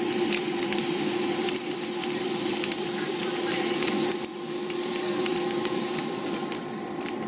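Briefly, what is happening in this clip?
Coffee roaster's cooling tray running: freshly roasted beans rustle and hiss as the stirring arms turn them, over a steady motor and fan hum.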